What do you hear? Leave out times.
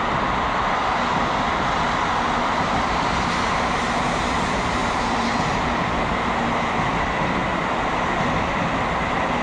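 N700-series Shinkansen bullet train passing through at high speed: a steady rushing of wheels on rail and air.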